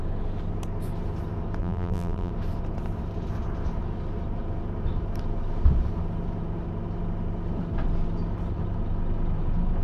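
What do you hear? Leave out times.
Scania OmniLink bus heard from inside the saloon: its diesel engine running steadily.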